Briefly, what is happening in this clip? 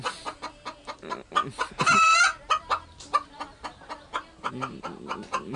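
Chickens.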